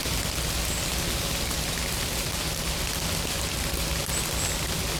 Nod-sur-Seine, France - Sad rain
Walking by the woods in a quite sad place, rain is falling slowly. On this morning, we are absolutely alone in the forests and the fields during hours.
31 July 2017, 11:00